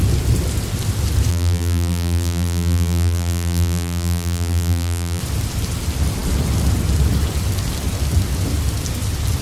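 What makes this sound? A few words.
thunderstorm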